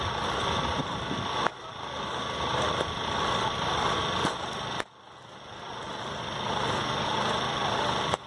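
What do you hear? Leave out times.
Steady rushing, engine-like noise, broken a few times by a sharp knock of a cricket bat striking the ball.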